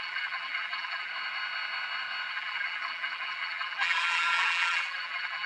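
HO-scale GP40-2 model locomotive's sound decoder idling through its small onboard speaker, a steady thin engine drone. About three and a half seconds in, a louder tone sounds for about a second.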